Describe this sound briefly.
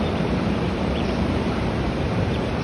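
Call duckling peeping: about five short rising peeps in quick succession, over the steady rush of a shallow creek.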